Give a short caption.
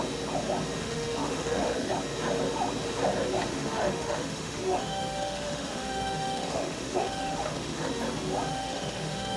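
Pan-tilt motors of an OTIMA SAB11237 speed dome camera whirring as the camera head moves inside the dome.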